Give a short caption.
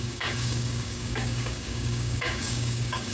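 Food sizzling in a stainless steel pot as a wooden spoon stirs it, with irregular knocks of the spoon against the side of the pot.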